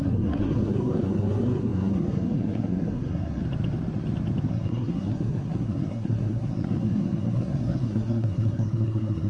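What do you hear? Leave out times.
A small motorcycle engine running while on the move, with road and wind noise.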